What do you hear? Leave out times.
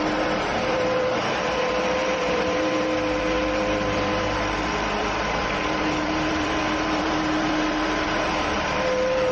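Kärcher WD3 wet and dry vacuum cleaner's motor, just at full speed after spinning up, running steadily with a whine over a broad rushing noise.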